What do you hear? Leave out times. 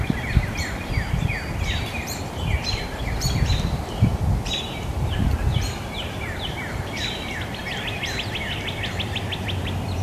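Red-bellied woodpecker chiselling at its nest cavity in a tree trunk.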